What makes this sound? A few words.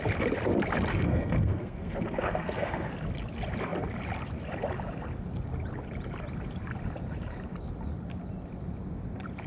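kayak paddle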